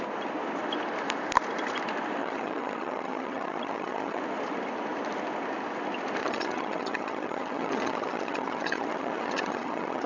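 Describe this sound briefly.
Steady road and wind noise of a vehicle on the move.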